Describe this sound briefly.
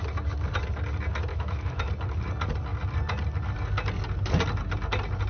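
Antique hopper-cooled hit-and-miss stationary gas engine running with its flywheels turning: a fast, even mechanical clatter over a low hum.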